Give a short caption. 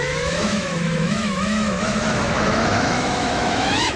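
Propeller and motor whine of an iFlight Nazgul Evoque F5 five-inch FPV quadcopter in freestyle flight, its pitch rising and falling with the throttle.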